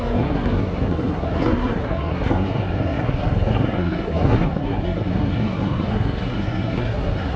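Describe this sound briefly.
A moving road vehicle: a steady rumble of engine, tyres and wind noise, with a few scattered knocks.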